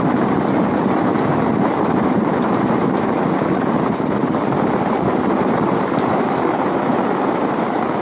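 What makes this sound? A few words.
rain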